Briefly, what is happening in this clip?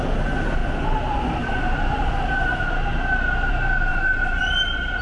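Toronto subway train (TTC T1 car) moving along the station platform.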